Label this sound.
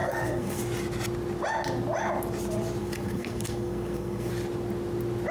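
dog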